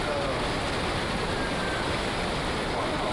雙溪區長安街, New Taipei City - Walking in the old alley
Stream sound, Walking in the old alley
Sonu PCM D100 XY